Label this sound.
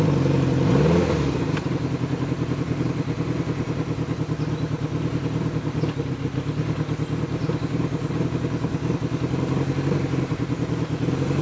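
motorcycle engine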